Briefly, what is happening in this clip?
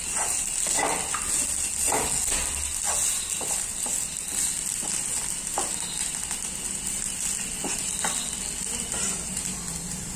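Grated potato and coconut frying with a steady, faint sizzle in a non-stick kadai.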